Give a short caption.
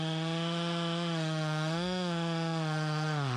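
Gas chainsaw cutting into a fallen pine log, run at full throttle with the engine speed dipping again and again as the chain bites.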